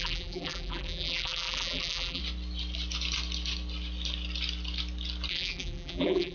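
Coarse, gritty bonsai substrate being poured from a plastic bag into a ceramic pot and worked in around the roots. Grains trickle and click against each other and the pot, with a soft knock near the end.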